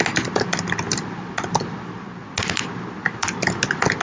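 Typing on a computer keyboard: irregular key clicks, with a short pause about two seconds in, then a quick run of louder keystrokes.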